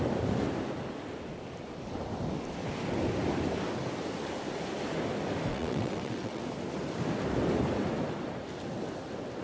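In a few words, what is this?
sea waves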